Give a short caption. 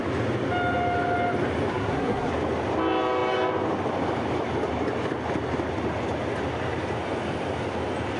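A diesel freight train passing close by.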